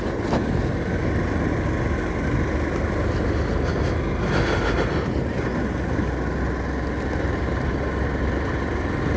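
Motorcycle engine running steadily as the bike rides along a rough concrete road, picked up by the rider's phone on the handlebars as a dense, steady low rumble mixed with road and wind noise. There is a brief brighter rush about halfway through.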